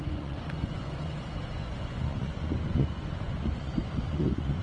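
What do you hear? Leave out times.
Hyundai three-axle dump truck's diesel engine idling, a steady low rumble.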